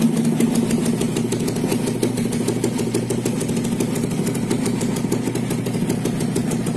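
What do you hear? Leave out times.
Honda Win motorcycle with a swapped-in Yamaha Vega 2005 four-stroke single-cylinder engine on a PE26 carburetor, idling steadily through an aftermarket slip-on exhaust. It runs smoothly on the new carburetor with no tuning done.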